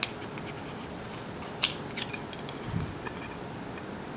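Tiny camera screws clicking against a small aluminium tin as fingers pick one out: a handful of light, sharp metallic clicks, the sharpest at the start and just under two seconds in, over a steady low hiss.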